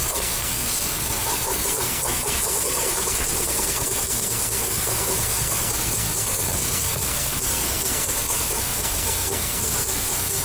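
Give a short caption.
Pencil shading on drawing paper.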